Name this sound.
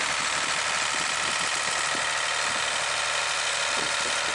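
tractor engine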